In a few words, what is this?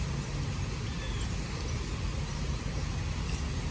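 bird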